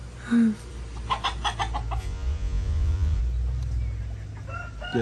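Domestic chickens clucking: a quick run of sharp clucks about a second in, after a single short call, over a low steady rumble.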